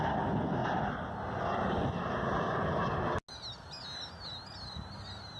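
Bombardier CRJ700 regional jet climbing out after takeoff, its two rear-mounted GE CF34 turbofans giving loud, steady jet noise with a faint whine in it. The noise cuts off abruptly about three seconds in, leaving small birds chirping over light background noise.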